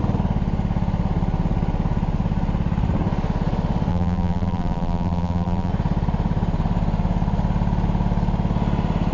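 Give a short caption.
Sprint go-kart engine running steadily under throttle, its pitch shifting a little with the revs.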